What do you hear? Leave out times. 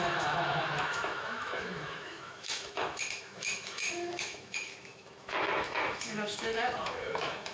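Metal spoons tapping, clinking and scraping against ceramic mugs as cake batter is stirred.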